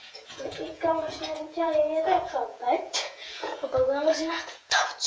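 A child's voice talking.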